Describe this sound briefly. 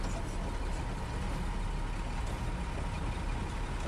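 Unimog U 406 diesel engine running steadily under load as the truck drives along a gravel track, with a few short jolts or rattles.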